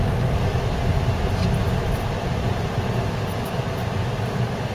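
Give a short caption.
Steady low rumble of a car driving slowly on a snow-packed road, heard from inside the cabin: engine and tyre noise.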